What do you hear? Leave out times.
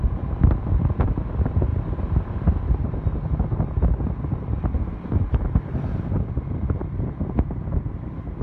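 Wind buffeting the microphone of a moving motorcycle, over the steady running of the bike and its road noise.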